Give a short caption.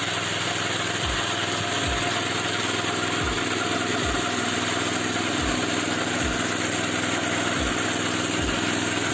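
Petrol engine of a walk-behind tractor running steadily, driving a rotary mower through tall grass.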